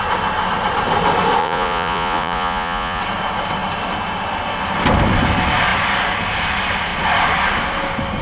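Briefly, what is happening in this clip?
Hankyu 9300 series electric train running along the line, heard from inside the car: a steady rumble and rail noise with faint whines.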